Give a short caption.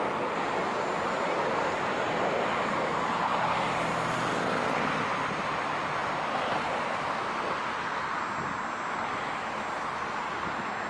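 Snowbirds' Canadair CT-114 Tutor jets flying past, giving a loud, steady rushing jet noise that swells and eases a little over time.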